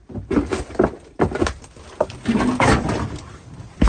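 Irregular knocks, thuds and rustling from footsteps across the floor of a derelict camper as things are bumped and moved.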